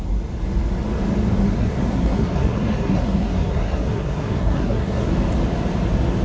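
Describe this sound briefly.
Steady road and tyre noise inside the cabin of a Nissan Leaf electric car at highway speed, with no engine note.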